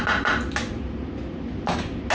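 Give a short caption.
Kitchen utensil clinking and scraping against a cup and dishware as the cup is packed full of cooked rice.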